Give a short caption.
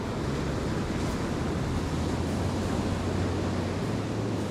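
Steady noise of ocean surf, with wind buffeting the microphone.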